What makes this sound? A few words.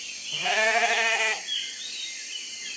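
sheep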